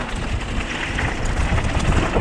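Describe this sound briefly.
Tyres of a P3 Nomad single-speed bicycle crunching over a gravel road, the bike rattling over the bumps, with a steady rumble of wind on the microphone.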